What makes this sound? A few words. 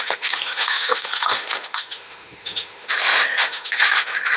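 pebbles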